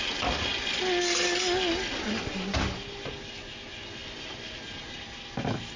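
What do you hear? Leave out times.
Kitchen utensils and dishes handled on a counter: a spoon picked up, and glass and hard kitchenware knocking and clinking in a few separate knocks.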